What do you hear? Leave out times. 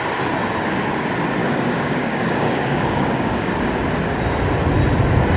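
Twin IAE V2500 turbofans of an Airbus A321-231 at takeoff thrust on the takeoff roll: a steady jet noise.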